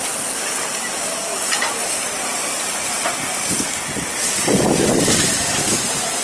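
Marinated chicken pieces sizzling on a hot grill, a steady hiss, with a few light clicks of metal tongs. A louder burst of background noise comes about four seconds in.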